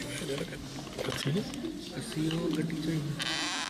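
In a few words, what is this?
voice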